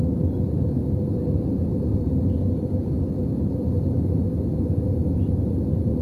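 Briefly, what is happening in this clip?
Steady cabin roar of an Airbus A320-family airliner in flight: engine and airflow noise heard from a window seat over the wing, with a steady hum running through it.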